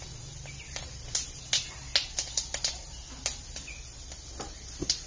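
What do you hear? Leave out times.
Spices spluttering in hot oil in an iron kadai: sharp, irregular pops and crackles, about a dozen, some in quick clusters, as the seeds are tempered.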